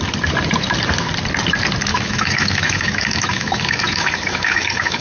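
Water running out of a clear plastic tube into a plastic tub as an automatic pet water dispenser refills its bowl: a faint, irregular trickle of small drips and splashes. The filling was started by the dispenser's water sensor detecting a low level.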